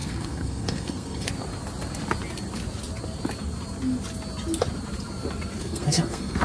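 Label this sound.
people moving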